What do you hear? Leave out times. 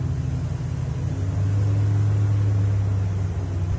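Diesel engine and hydraulics of a heavy machine heard from inside its operator's cab, a steady low drone that swells and eases several times as the controls are worked.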